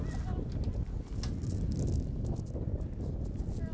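Wind buffeting the microphone at an outdoor sports field, an uneven low rumble, with faint distant voices near the start and a few light clicks.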